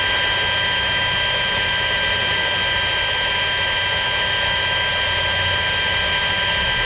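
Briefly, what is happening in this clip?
Steady electrical hum and hiss with several high, steady whining tones.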